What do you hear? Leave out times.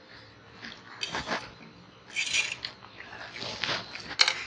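Eating at a table: instant noodles slurped and chewed, with forks clicking and scraping on steel plates.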